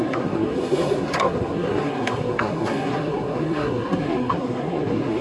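A heating system running, heard as a steady low drone, with scattered light clicks and ticks as thermostat wires are handled at the zone control board.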